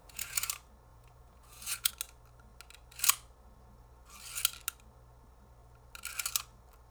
Sound effects > Objects / House appliances
FOLYProp-Blue Snowball Microphone PEZ Candy Dispenser Nicholas Judy TDC
A PEZ candy dispenser.
Blue-brand, dispenser, candy, Blue-Snowball, foley, pez